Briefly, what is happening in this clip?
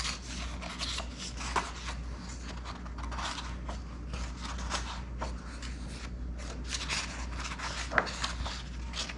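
Paper pages of a book being turned one after another by hand, rustling and flapping with many short, crisp crackles. A steady low hum runs underneath.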